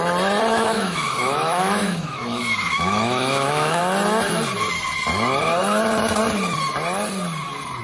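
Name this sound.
truck engine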